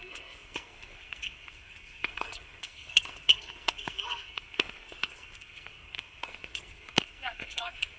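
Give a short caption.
Tennis balls being struck and bouncing, heard as scattered sharp knocks at uneven intervals.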